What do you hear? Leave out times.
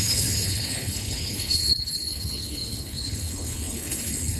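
Intermodal freight cars rolling past: a steady low rumble of steel wheels on rail, with a faint thin wheel squeal slowly falling in pitch.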